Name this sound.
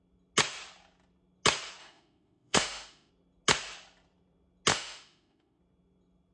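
BB pistol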